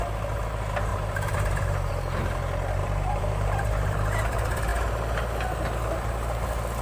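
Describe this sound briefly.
Diesel engine of a JCB 3DX backhoe loader running under varying load as the backhoe arm swings and dumps soil, its note stepping up and down, with a tractor's engine running alongside.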